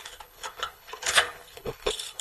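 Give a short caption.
Hand tools on motorcycle exhaust hardware: a socket wrench with an extension clicking and metal parts clinking irregularly as the exhaust mounting nuts and support bolt are worked loose, with handling rustle in between.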